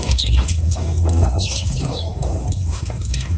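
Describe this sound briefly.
Caged canaries and small finches chirping in short calls and fluttering their wings, over the low rumble of a handheld microphone being moved.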